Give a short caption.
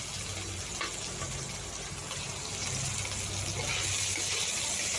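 Small pieces of meat frying and sizzling in a metal wok, with a metal ladle repeatedly clicking and scraping against the pan as they are stirred.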